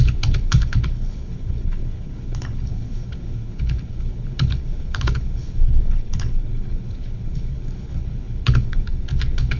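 Typing on a computer keyboard: short clusters of keystrokes with pauses between them, as numbers are keyed in one after another.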